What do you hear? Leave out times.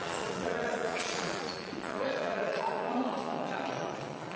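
Table tennis ball clicking off rubber paddles and the table during a rally, in a series of sharp pings, with voices murmuring in the background of a large, echoing hall.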